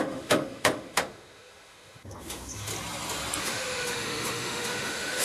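Four hammer blows on metal, each ringing briefly, about a third of a second apart. After a short pause a motor-driven tool starts and runs steadily, with a brief hiss near the end.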